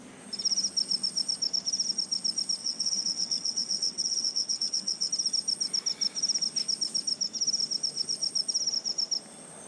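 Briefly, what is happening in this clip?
Insects chirping: a high, fast pulsed trill that carries on with a few short breaks.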